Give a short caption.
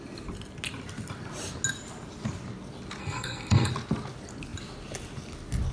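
Close-up eating sounds: a person chewing grilled steak.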